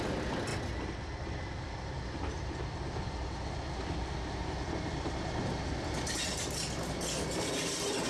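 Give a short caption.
English Electric Di class diesel-electric locomotive running past slowly, its diesel engine running steadily.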